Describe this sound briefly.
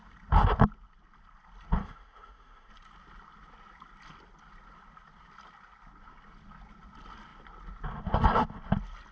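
Sea water sloshing and splashing against a small outrigger boat's hull and outrigger float on choppy water. Several short, loud splashes stand out.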